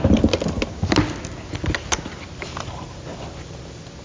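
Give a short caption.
A black Pelican hard plastic case being opened: its latches are snapped open and the lid and foam are handled. The sound is a series of sharp clicks and knocks.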